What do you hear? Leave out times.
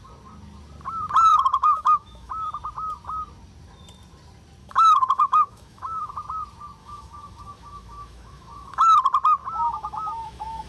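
Zebra dove (perkutut) calling: the rapid churring 'kerot' coo of a male in breeding condition, short quick-note phrases repeated over and over.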